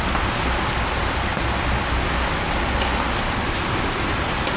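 Wood campfire burning: a steady hiss with scattered small crackles and pops.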